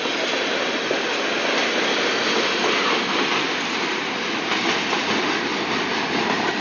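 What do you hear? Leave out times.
Freight cars of a mixed train, covered hoppers and boxcars, rolling past, their steel wheels clattering over the rail joints in a steady rumble.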